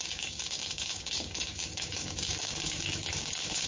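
Hot oil crackling and spitting in a clay pot as small grains fry in it, with dense, rapid pops.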